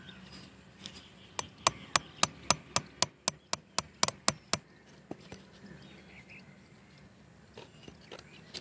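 A rapid series of about a dozen sharp taps, roughly four a second, starting about one and a half seconds in and lasting about three seconds: a nail being tapped through a blue plastic pipe.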